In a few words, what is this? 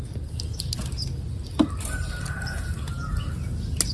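wok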